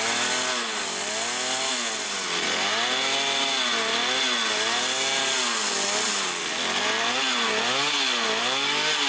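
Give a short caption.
Chainsaw carving wood.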